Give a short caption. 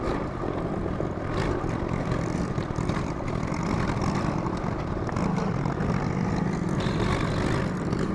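Motorcycle engine running steadily while under way. It is mixed with a dense, even rush of noise that stays loud throughout.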